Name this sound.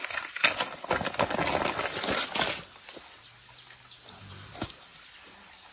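soil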